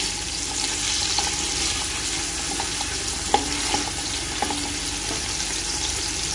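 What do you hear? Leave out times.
Sliced onions sizzling in hot oil in a metal pot.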